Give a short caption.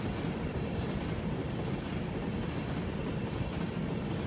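Loaded crude-oil tank cars of a freight train rolling steadily past, their wheels clacking over the rail joints, with a thin steady high squeal from the wheels on the rails.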